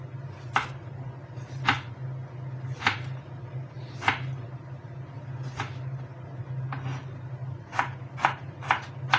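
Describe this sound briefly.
Kitchen knife slicing a tomato, each cut ending in a sharp tap on a plastic cutting board.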